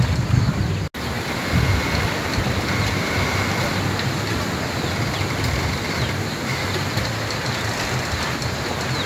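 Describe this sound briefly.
Wind rushing steadily through a bamboo grove's leaves, with short, high bird chirps throughout.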